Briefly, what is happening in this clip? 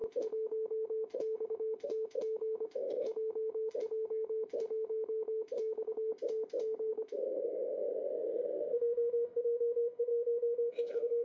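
Morse code on an amateur radio transceiver: a single steady tone keyed in dots and dashes over receiver hiss, with scattered sharp clicks. It is an operator calling a distant station in Morse at 10 watts, his transmit sidetone mixed with the signals heard between calls.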